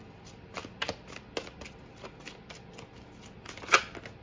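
Tarot cards being handled: a string of light, irregular clicks and snaps as cards are fingered through and one is drawn from the deck, with one sharper snap near the end.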